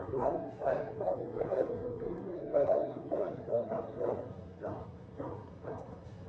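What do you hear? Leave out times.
A dog whining in long, slightly falling tones.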